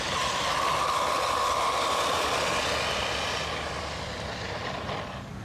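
1:16 scale RC Monster Buffalo truck's 390 brushed electric motor whining as it drives on pavement, with tyre and gear noise; it swells about a half to one and a half seconds in, then fades as the truck moves away.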